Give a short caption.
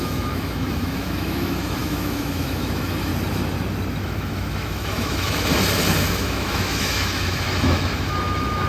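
Heavy diesel truck engine running steadily, while a reversing alarm beeps in three short runs of a few beeps each.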